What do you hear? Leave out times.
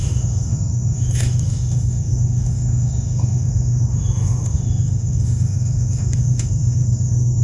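Steady high-pitched insect chorus over a low steady hum.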